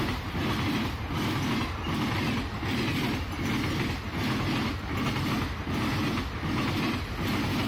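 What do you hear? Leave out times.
Indian Railways express train approaching and passing close by at speed.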